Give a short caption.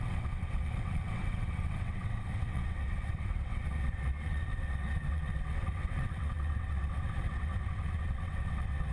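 A Piper PA-15 Vagabond's engine and propeller drone steadily in flight, heard from inside the cockpit with airflow noise over the cabin.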